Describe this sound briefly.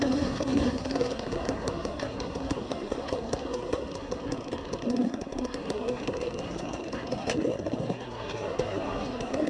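Enduro dirt bike engine heard from on board, its revs rising and falling over and over as the throttle is worked along a rough, rocky trail.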